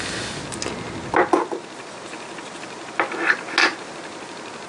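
Handling noises from a small plastic toy figure and a paper collector's sheet: a few sharp clicks and taps, about one and a half seconds in and again around three to four seconds in.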